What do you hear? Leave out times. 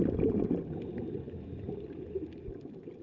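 Underwater breathing through a Snuba diving regulator.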